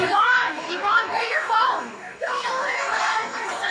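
Several girls' voices chattering excitedly over one another, high and sliding widely up and down in pitch.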